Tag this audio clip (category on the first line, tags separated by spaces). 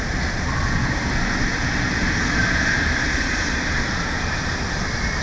Soundscapes > Nature
artistic-intervention Dendrophone field-recording modified-soundscape natural-soundscape nature raspberry-pi soundscape weather-data